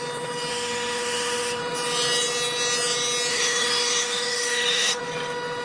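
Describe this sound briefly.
Wood planing machine (jointer/planer) running, its cutterhead whining steadily as boards are fed across it. The sound changes abruptly several times where separate passes are cut together.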